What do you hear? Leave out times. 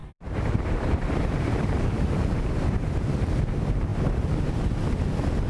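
A moving boat heard at speed: wind buffeting the microphone and water rushing along the hull.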